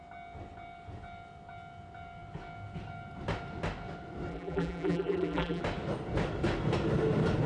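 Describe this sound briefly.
Level-crossing warning bell ringing in a steady tone.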